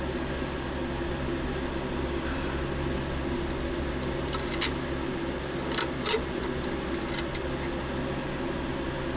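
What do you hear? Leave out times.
Steady low machine hum throughout, with a handful of short, sharp clicks and taps as the parts of a toy van, its body and a chrome trim piece, are handled and fitted together.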